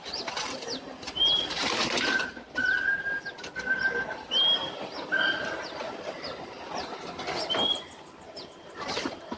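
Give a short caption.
Doves flapping their wings in a wire-mesh aviary.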